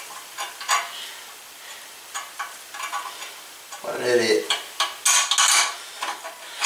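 Metal hand tools clinking and scraping against the engine of a Husqvarna riding mower as bolts are worked on, with a quick cluster of clinks about five seconds in. A man's short falling groan comes about four seconds in.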